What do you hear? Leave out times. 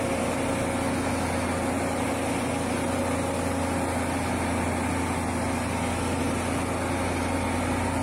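Volvo FM12 truck's diesel engine running steadily at a slow crawl under a very heavy load, a transformer of about 98 tons. It makes an even, unbroken engine hum with no revving or gear changes.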